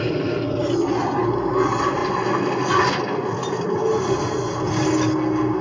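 Mono movie soundtrack played very loud over cinema speakers in a small room: a dense, steady noisy passage with no clear dialogue, with a faint steady tone near the end.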